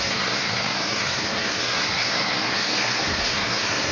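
A small stream running over rocks, a steady rushing hiss of water. A low rumble joins about three seconds in.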